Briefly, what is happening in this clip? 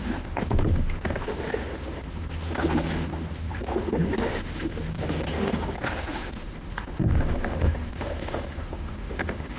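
Double-bladed paddle strokes from a Pelican Catch 100 kayak, a rhythmic swish and splash of the blades dipping on alternating sides, over a steady low hum.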